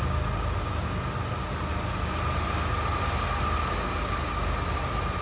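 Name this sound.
vehicle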